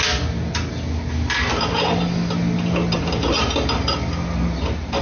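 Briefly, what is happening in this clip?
A steel roller chain and hand tools clinking and rattling as the chain is worked onto the gearbox and axle sprockets. The clicks are irregular and scattered, over a faint steady low hum.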